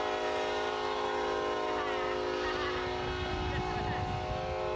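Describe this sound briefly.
Train horn sounding one long, loud, steady chord of several notes held together, with faint voices underneath.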